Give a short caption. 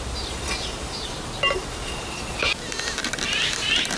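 A trowel scraping and pushing dry cement powder and gravel between basalt stepping stones, with several sharp clicks as the blade knocks against the stone.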